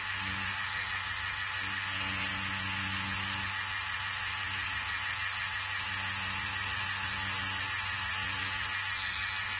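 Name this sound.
tattoo machine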